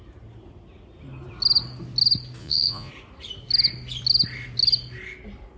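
Cricket chirping: two groups of three short, high, trilled chirps about half a second apart, over a faint low hum.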